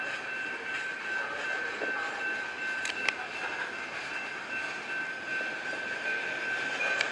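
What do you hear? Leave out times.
Freight train rolling past on the adjacent track, its wheels clattering rhythmically over the rails, with a steady high-pitched ring throughout.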